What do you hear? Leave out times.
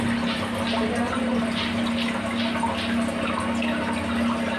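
Aquarium water splashing and trickling in many small, irregular drips at the surface, over a steady low hum.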